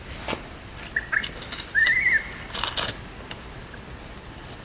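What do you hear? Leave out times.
Goslings peeping now and then with short, arched calls, over scattered crisp clicks and crunches of their bills tearing and pecking at a napa cabbage leaf.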